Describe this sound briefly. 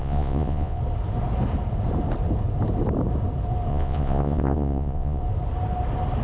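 Wind buffeting the microphone of a camera carried on a moving bicycle: a loud, steady rush, strongest in the low end, with a faint steady hum and a few light rattles.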